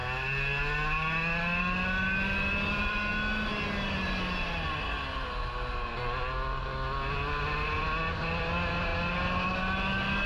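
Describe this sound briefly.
Parilla SS20 two-stroke kart engine at racing speed, heard from onboard.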